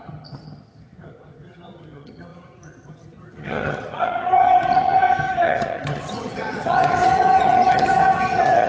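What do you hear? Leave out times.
Basketballs bouncing on a hardwood gym floor, with players' voices calling out.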